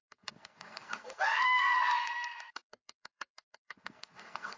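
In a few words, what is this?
sheep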